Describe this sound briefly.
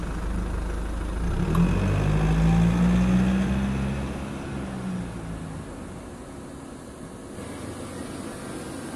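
A vehicle engine running.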